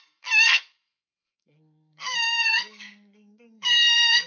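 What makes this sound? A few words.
cockatoo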